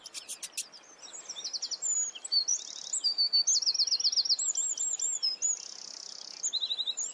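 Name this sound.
bird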